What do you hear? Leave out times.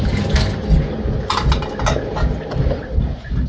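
Water running from a kitchen tap into the sink while a bowl is washed.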